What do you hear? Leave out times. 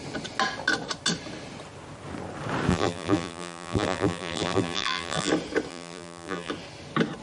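Wrench clicking and small metal knocks, irregular and sharp, as two bolts on a Briggs & Stratton engine's connecting rod are tightened to 100 inch-pounds.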